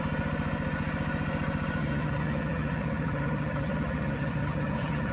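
Small engine of a water pump running steadily with a fast, even beat, pumping a fish pond down.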